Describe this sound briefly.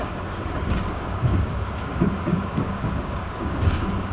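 Renfe AVE S-102 (Talgo 350) high-speed train running, heard inside the carriage: a steady rolling rumble and hiss.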